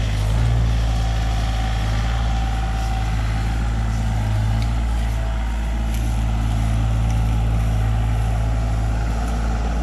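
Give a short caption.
Sany SY35U mini excavator's diesel engine running steadily as it digs.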